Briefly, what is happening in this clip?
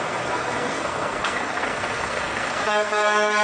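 Truck air horns sounding in long blasts of several notes at once, the chord changing as different trucks pass.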